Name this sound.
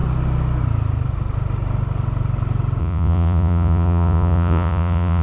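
motorcycle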